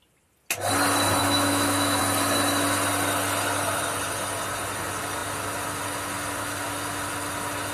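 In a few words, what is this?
water pump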